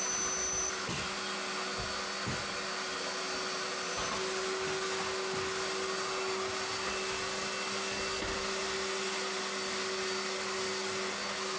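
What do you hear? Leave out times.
Commercial vacuum cleaner running steadily with a constant hum while sucking up dust, with scattered small knocks and clicks.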